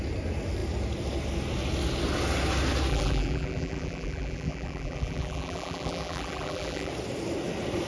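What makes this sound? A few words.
tractor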